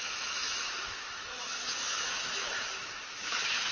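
Ice hockey skates scraping and carving on rink ice, a steady hiss that gets louder about three and a half seconds in as players skate up close to the boards.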